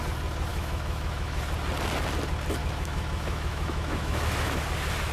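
Olive-harvest nets and a canvas sheet rustling and dragging as olives are tipped onto the sheet, with swells of rustling about two seconds in and near the end, over the steady low hum of an engine running.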